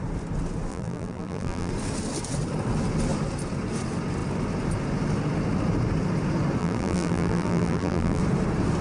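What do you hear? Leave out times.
Car driving along a road heard from inside the cabin: a steady drone of engine and tyre noise, with a few brief swells of noise along the way.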